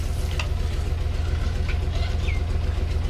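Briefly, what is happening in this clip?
A steel ladle stirring a curd mixture in an aluminium pot, clinking and scraping against the metal in scattered clicks and short squeaks, over a steady low hum.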